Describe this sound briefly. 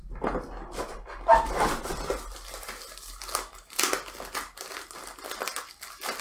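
Thin plastic wrapping crinkling and rustling as it is handled and pulled off a mesh Wi-Fi router unit, in irregular crackles.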